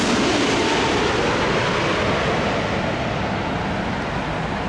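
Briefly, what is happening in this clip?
Jet engines of a British Airways Boeing 787 Dreamliner passing low overhead on landing approach: a loud, steady roar that slowly fades as the airliner moves away towards the runway.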